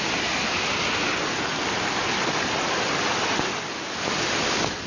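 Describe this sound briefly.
Steady rush of muddy floodwater running through a street, with rain.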